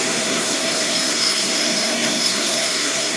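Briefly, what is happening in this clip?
Shark Navigator Swivel upright vacuum cleaner running steadily as it is pushed over carpet, a constant motor noise with a steady high whine.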